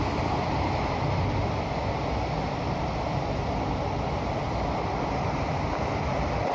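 Steady rumble and hiss of a Kawasaki & CRRC Sifang CT251 metro train running through a tunnel, heard inside the passenger car.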